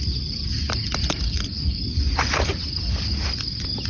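Insects chirring with one steady high tone, with scattered light clicks and rustles as krachiao shoots are handled and pulled among dry pine needles.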